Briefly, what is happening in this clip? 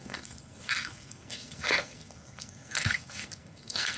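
Footsteps on wet leaf litter on a forest floor.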